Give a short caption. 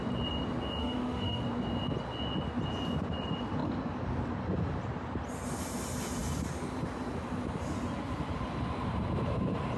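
Sydney Trains B-set (Waratah Series 2) electric train at the platform.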